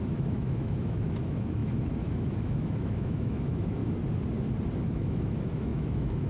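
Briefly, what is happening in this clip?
Steady cabin noise of a McDonnell Douglas MD-80 airliner on final approach: a mostly low-pitched rush of airflow with its rear-mounted engines running.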